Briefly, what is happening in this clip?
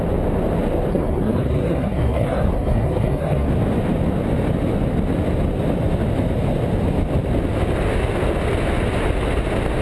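Wind rushing over the hang glider's wing-mounted camera in flight, a loud, steady rumble.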